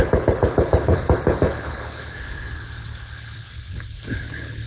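A quick, even run of about a dozen sharp clicks, about seven a second, lasting about two seconds, then stopping.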